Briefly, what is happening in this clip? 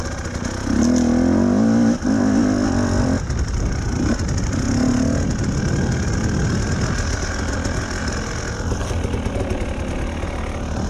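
Enduro motorcycle engine running under way on a dirt trail, its revs rising and falling as the throttle opens and closes, with louder pulls at a few points.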